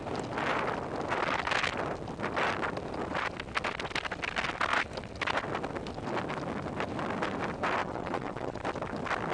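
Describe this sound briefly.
Mountain bike ridden fast down a dirt singletrack, heard from a camera on the bike or rider: steady wind buffeting on the microphone over tyre rumble and the rattle of the bike over rocks and roots. The wind noise swells now and then.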